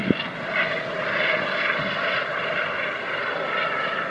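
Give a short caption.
Eurocopter AS 365 N2 Dauphin helicopter in flight: its twin Turbomeca Arriel turboshafts give a steady high-pitched whine.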